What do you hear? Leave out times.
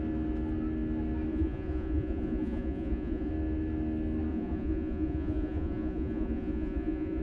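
Airbus A320-200 jet engines and airflow heard inside the cabin during the climb after takeoff. The drone is loud and steady.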